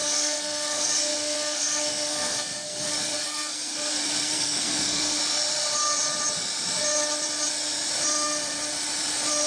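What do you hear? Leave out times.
CNC router spindle running with a steady whine as its bit carves relief patterns into a wooden door panel, with the rough, hissing noise of the cut over it. The level dips briefly here and there as the tool moves along its path.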